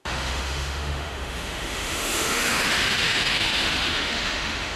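Wind rushing over the camera microphone, a loud even rush with no tones. It starts abruptly just after the beginning and swells louder in the middle.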